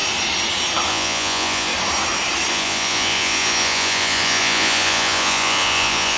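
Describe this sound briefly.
Embraer Legacy 500 business jet taxiing, its twin Honeywell HTF7500E turbofans running at low taxi power.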